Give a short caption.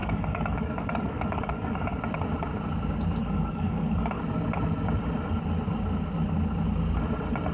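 Fishing boat's engine running with a steady low drone, with scattered clicks and knocks from gear on deck.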